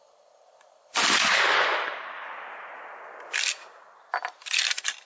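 A single rifle shot from a Model 1894 Winchester-pattern lever-action in .38-55 firing a black-powder cartridge, with a long echoing tail that fades over about two seconds. A few seconds later come several sharp metallic clicks of the lever being worked to eject the spent case and chamber the next round.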